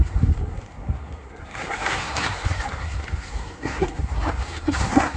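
Wind buffeting the microphone over lapping, splashing water, with short low calls from New Zealand fur seals in the second half.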